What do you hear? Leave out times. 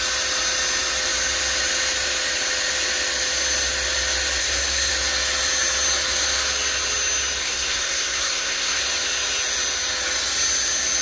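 Handheld mini grinder running steadily with a constant high whine, cutting into the plastic headlight housing.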